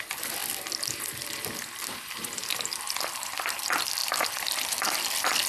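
Boiled red lentils frying as they go into hot oil in a metal wok: a sizzle with sharp pops, the pops coming thicker from about halfway as more lentils land in the oil.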